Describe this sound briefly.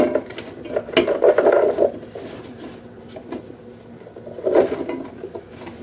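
Slices of raw sweet potato tipped from a plastic container into an enamel roasting pan, thudding and clattering against the pan and each other.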